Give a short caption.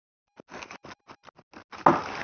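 Wooden club striking wooden wedges driven into a log to split it lengthwise by hand.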